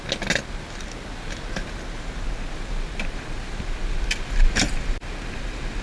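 Small metal clicks and clinks of a hand tool being picked out of a plastic tackle box, three close together at the start and a few more after, then a vehicle door shutting with a louder thump about four and a half seconds in.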